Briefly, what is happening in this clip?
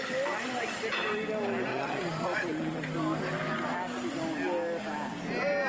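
Crowd chatter: many overlapping voices talking at once at a steady level, with no single speaker standing out.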